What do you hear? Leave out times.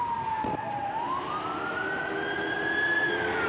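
Police van's wail siren sweeping slowly down, up and down again in pitch, growing louder as the van approaches.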